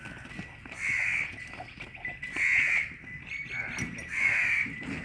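A bird calling outdoors, three short calls about a second and a half apart.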